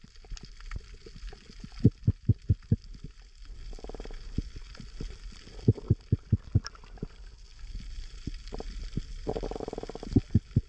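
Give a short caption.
Underwater sound picked up by a camera beneath the sea.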